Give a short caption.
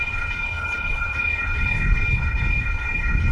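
A railroad grade-crossing warning bell rings continuously with quick, even strikes while a train rumbles through the crossing.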